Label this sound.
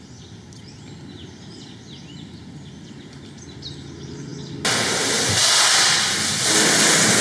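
hose spray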